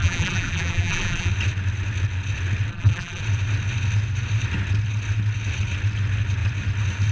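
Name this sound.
car engine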